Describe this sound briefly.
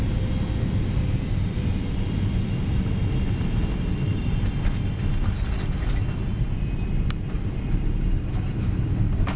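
Steady cabin noise inside a Boeing 777-300 airliner, air rushing and engines running.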